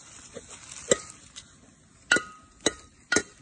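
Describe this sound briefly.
Scattered sharp knocks and metallic clinks of cooking utensils and pots during camp meal preparation, about eight strikes, several ringing briefly.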